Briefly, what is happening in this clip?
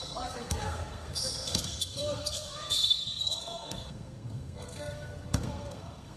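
A basketball dribbled on a hardwood gym floor, with sneakers squeaking and players' voices shouting in the echoing hall.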